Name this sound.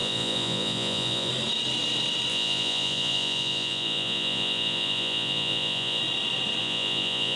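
machinery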